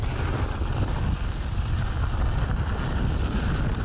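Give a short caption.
Wind rushing over the microphone of a mountain bike riding fast down a dirt trail, with a deep rumble and scattered clicks and rattles.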